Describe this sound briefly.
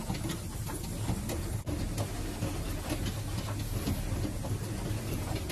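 Automatic assembly machine for five-hole electrical sockets running: a steady hiss over a low hum, with many small clicks and clacks from its mechanisms all the way through.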